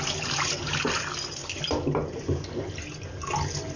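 Tap water running into a stainless steel kitchen sink while dishes are rinsed and scrubbed by hand, with a few knocks of dishes about two seconds in.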